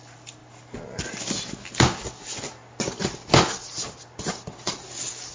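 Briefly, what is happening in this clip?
A large cardboard shipping box being opened and its foam packing handled.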